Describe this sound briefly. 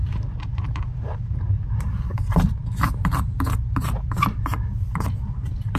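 A spoon scraping and pressing into packed cornstarch in a plastic tub, giving short crisp crunches and squeaks.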